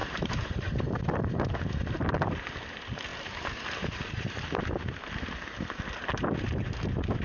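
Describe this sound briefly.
Heavy wind buffeting the microphone on a moving mountain bike, with the clicks and rattles of the bike over the trail.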